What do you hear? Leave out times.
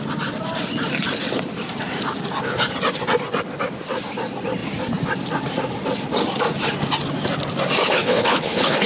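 Dogs play-fighting on concrete, among them an Alaskan Malamute.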